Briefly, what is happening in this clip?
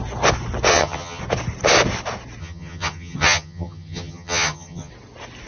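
French bulldog puppy sniffing and snuffling with its nose pushed into a blanket: about nine short, faint sniffs at irregular intervals.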